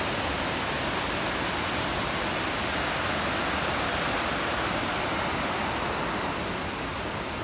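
Steady rushing of a mountain torrent's water, cutting in abruptly.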